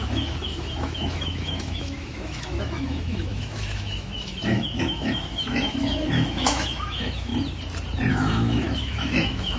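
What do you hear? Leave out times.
Muscovy ducks and chickens in a farmyard, with low grunt-like animal calls and many short clicks and scuffles.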